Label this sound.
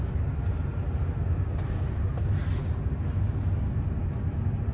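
wheel loader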